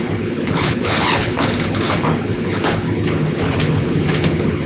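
Gloved hands handling foam craft pieces: a brief rustle about a second in and a few small clicks, over a low steady hum.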